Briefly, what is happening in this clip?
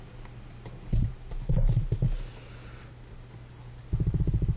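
Keystrokes on a computer keyboard, in several short bursts of typing.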